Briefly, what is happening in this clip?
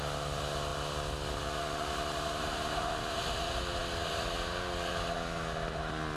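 Motorcycle engine heard from an onboard camera at speed, over steady wind rush.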